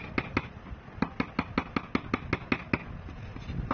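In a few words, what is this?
carving gouge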